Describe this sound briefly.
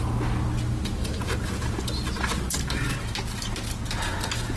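A man gulping down a Slurpee from the cup, a run of swallows and small wet clicks, over a steady low hum.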